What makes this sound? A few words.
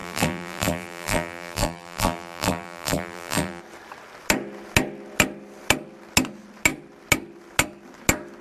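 hammer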